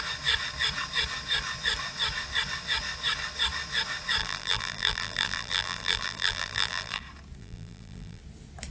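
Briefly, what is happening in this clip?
Beamex ePG electric pressure pump running with a rapid, even pulsing as it raises the pressure toward the 5 bar calibration point.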